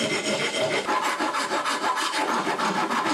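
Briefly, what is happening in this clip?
Steel hand file stroking back and forth across a wooden handle blank clamped in a bench vise: a steady, unbroken run of quick rasping strokes.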